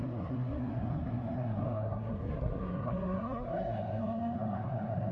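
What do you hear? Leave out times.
The 3.0-litre BMW P83 V10 of a 2003 Williams FW25 Formula 1 car, heard onboard.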